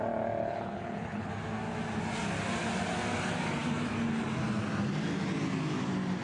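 Toyota AE86 Corolla's 4A-GE twin-cam four-cylinder engine running hard at high revs as the car laps the track, with a steady engine note and a hiss of wind and tyre noise that swells about two seconds in.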